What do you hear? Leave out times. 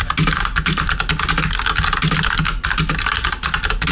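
Steady, fast typing on a GMMK mechanical keyboard fitted with Kailh BOX Pink clicky switches, whose click bars give each keystroke a crisp click in a dense stream.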